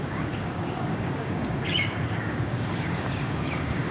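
Small birds chirping, with one sharper chirp about two seconds in, over a steady rustling noise.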